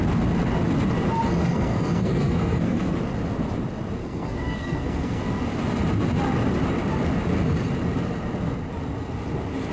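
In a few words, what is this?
passenger train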